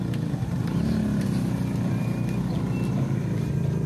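A motorcycle's small engine running close by, its pitch rising a little about a second in and then holding steady.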